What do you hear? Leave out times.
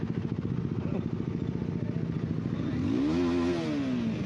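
Honda CBR250R single-cylinder motorcycle engine idling with an even pulse.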